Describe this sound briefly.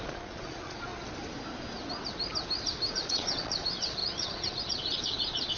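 A small songbird singing faintly: a quick run of high, repeated chirping notes.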